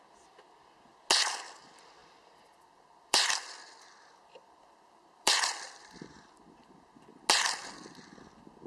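Ruger 10/22 .22 rimfire rifle firing four single shots about two seconds apart, each a sharp crack with a short echo trailing off.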